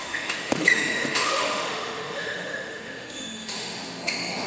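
Badminton doubles rally: racket strings striking the shuttlecock in several sharp hits, with shoe squeaks on the court floor.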